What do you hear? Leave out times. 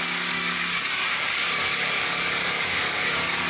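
Electric hammer drill boring a hole into a masonry wall for the concealed cistern frame's mounting.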